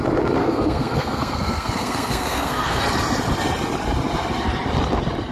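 Dassault Falcon 900 trijet's turbofan engines running as it passes low overhead on landing approach, a steady jet rush with a high whine that sinks slowly in pitch and fades near the end. Wind buffets the microphone.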